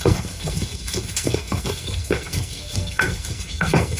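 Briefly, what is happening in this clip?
A stone pestle (ulekan) grinds and mashes a wet chilli and tomato spice paste in a stone mortar (cobek). There is continuous scraping and squelching crushing, broken by frequent, irregular sharp knocks of stone on stone.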